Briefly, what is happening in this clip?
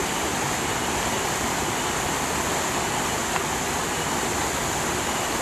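Rushing water of a rocky mountain stream pouring over small cascades into pools: a steady, full-range rush whose tone changes abruptly a few times.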